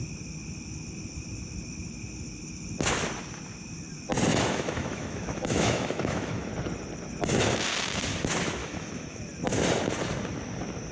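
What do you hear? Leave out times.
Raging Bull Kings Roar 200-gram 12-shot firework cake firing.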